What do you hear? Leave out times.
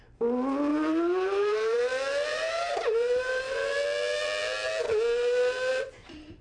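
A snowboard running over packed snow, a steady scraping hiss with wind on the microphone.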